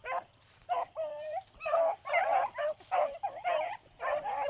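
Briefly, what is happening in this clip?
A pack of beagles baying as they run a rabbit's scent trail.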